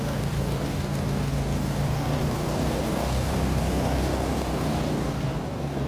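An airboat's 100 hp Subaru boxer engine running steadily at idle, with its propeller turning; the sound eases slightly near the end.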